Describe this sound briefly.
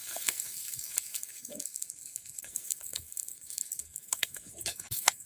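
Butter and egg sizzling in a nonstick frying pan.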